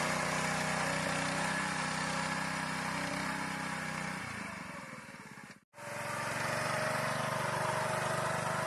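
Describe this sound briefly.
Small engine of a walk-behind rice reaper running steadily under load as it cuts standing rice.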